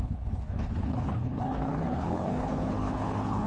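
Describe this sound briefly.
Harley-Davidson V-twin motorcycle engine under way with heavy wind rush.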